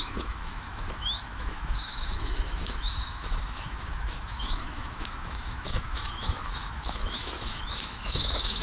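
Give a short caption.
Wild birds singing.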